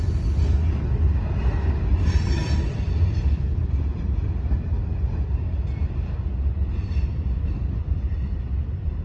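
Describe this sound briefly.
Freight train of loaded centerbeam lumber flatcars rolling past with a deep, steady rumble and high-pitched wheel squeal.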